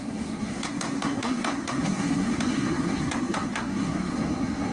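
Metal cooking utensil clinking against a pot on the grill: six quick strikes, a pause, then three more. A steady low rushing noise runs underneath.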